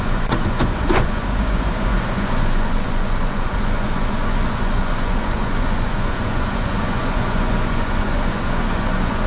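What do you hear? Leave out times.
Car driving.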